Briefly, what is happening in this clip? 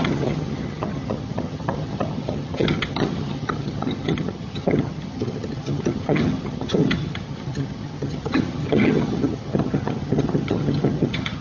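Hand driver tightening the manifold screws on the aluminium head of a KNF diaphragm pump, giving irregular small metallic clicks and knocks as the tool seats and turns in the screws.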